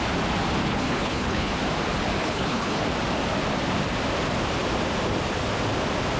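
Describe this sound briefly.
Waterfall pouring onto rock in a narrow grotto, a loud, steady rush of water.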